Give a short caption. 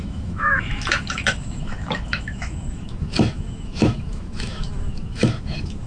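Large steel kitchen knife chopping shallots and tomato on a wooden log chopping block: scattered knocks.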